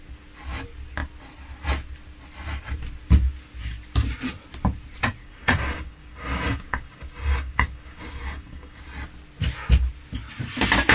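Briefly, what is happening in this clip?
Hand carving chisel cutting into linden wood: a long run of short, irregular slicing and scraping strokes.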